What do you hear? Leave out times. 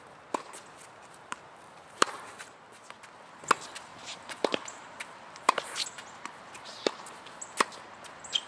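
Tennis balls struck with rackets and bouncing on a hard court during a groundstroke rally.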